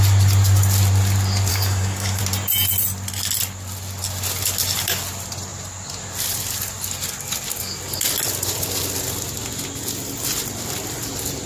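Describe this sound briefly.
Metal parts of a disassembled Toyota Premio car AC compressor clinking and knocking as they are handled and set down, in scattered sharp clicks.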